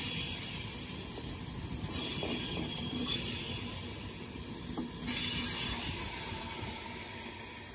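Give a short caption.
Passenger train coaches rolling past along the platform.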